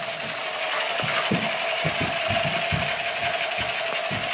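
Toys being knocked and rattled as they are handled and struck: a run of irregular dull knocks and clicks, several a second, over a steady hum.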